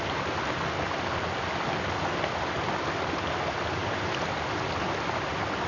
茅埔坑溪, 茅埔坑溼地公園 Puli Township - Stream sound
Stream sound
Zoom H2n MS+XY
Puli Township, 桃米巷11-3號